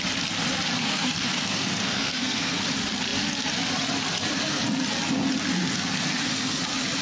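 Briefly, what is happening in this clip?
Steady, dense clatter of a LEGO Great Ball Contraption at work: many small plastic balls rattling through the modules' lifts and chutes, with their small electric motors and gears running.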